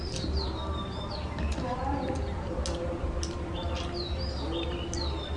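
A bird chirping again and again in short, high whistles that dip in pitch. A few sharp clicks of metal forks against the plates, and a faint low hum underneath.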